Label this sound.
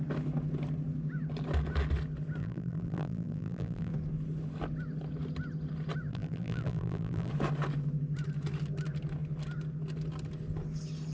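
electric motor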